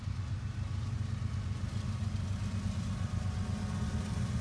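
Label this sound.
freight train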